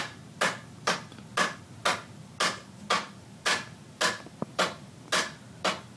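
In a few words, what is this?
toy hammer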